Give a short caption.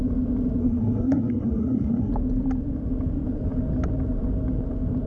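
Wind buffeting and rolling rumble on a bicycle-mounted camera riding over pavement.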